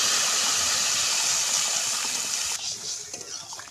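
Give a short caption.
Water poured into a hot kadai of oil-fried vegetables, sizzling and hissing loudly.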